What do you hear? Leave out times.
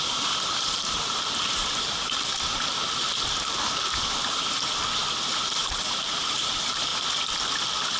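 Shallow stream flowing steadily over stones.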